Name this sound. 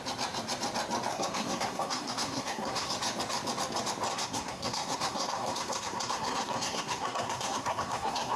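coin scratching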